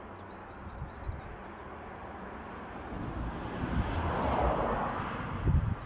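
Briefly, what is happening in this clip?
Small birds chirping and twittering over a steady background hum of road traffic.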